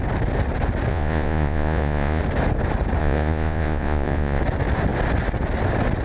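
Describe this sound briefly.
Bass boat running at speed over choppy water: a steady rush of wind on the microphone over the drone of its outboard motor.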